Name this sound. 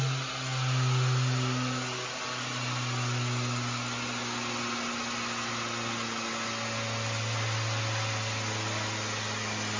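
car engine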